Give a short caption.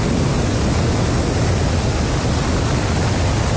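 Tupolev Tu-160 bomber in flight, heard from a camera outside on its tail: the steady, loud rush of its four Kuznetsov NK-32 jet engines and the airstream, heaviest in the bass.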